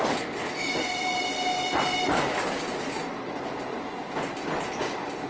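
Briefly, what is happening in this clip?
Suburban electric train running on the rails.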